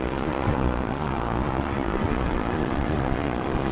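Steady aircraft engine noise, heaviest in the low end.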